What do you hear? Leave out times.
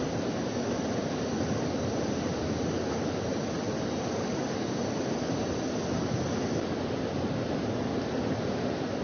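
Steady rushing of a fast, swollen river over rapids.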